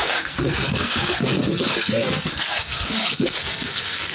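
A black plastic bag rustling and crinkling as a bagful of salak (snake fruit) is tipped out onto bamboo poles, the fruits knocking and rolling on the bamboo in a quick run of dull knocks over the first three seconds or so.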